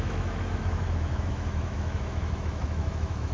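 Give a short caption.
Willys CJ2A Jeep's four-cylinder flathead engine running at low trail speed, its pitch rising and falling as the throttle changes.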